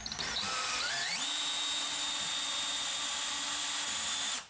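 Cordless drill/driver on its low speed setting driving a long screw through the door brace into a hardwood floor. The motor whine rises in pitch over about the first second and a half, holds steady, then stops suddenly near the end with the screw close to, but not quite, all the way down.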